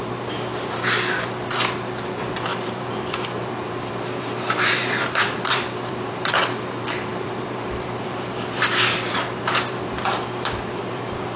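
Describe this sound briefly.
Kitchen knife cutting raw chicken thigh on a cutting board: irregular short knocks and scrapes of the blade against the board, over a steady low hum.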